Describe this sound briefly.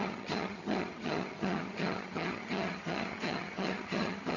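BR 01 202 two-cylinder steam locomotive pulling away with a train.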